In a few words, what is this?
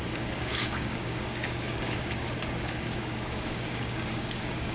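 aerosol can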